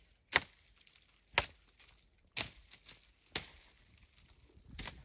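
Dry twigs snapping in brush: four sharp cracks about a second apart, then a weaker one near the end.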